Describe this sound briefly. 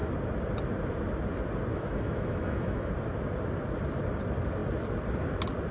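Steady low rumble of road and engine noise inside a moving car's cabin, with a few faint clicks.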